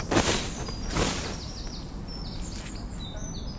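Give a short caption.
A cloth sweep net being swung through a stand of ferns.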